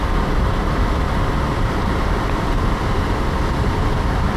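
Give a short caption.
Steady drone of a ferry under way, heard from its open deck: engine and ventilation rumble mixed with wind and water rushing past the hull, with a faint steady hum.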